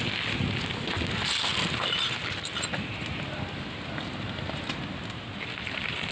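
Small open fire of dry sticks crackling faintly, with light clicks and rustles as sticks are laid on it, and a brief breathy rush about one and a half seconds in.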